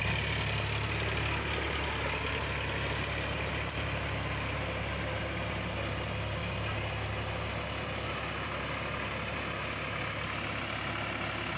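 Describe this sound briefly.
Farm tractor's diesel engine running steadily as it drives a rotary tiller through wet paddy mud.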